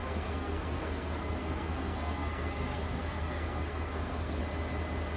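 A locomotive-hauled train pulling out of a station. The locomotives give a steady low rumble with a faint steady whine over it.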